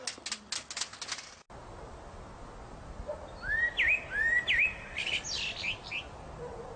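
Crackling clicks for about two seconds, then a playground swing squeaking as it swings: two pairs of short rising squeaks, followed by a few light clicks.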